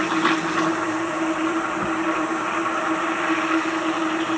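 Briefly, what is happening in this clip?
Handheld immersion blender running in a mug, whirring steadily as it blends butter and peanut butter into hot coffee.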